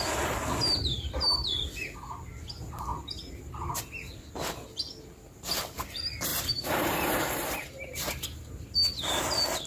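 A row of matchsticks burning, the match heads catching one after another with scattered sharp crackles and brief fizzing hisses. Small birds chirp repeatedly in the background.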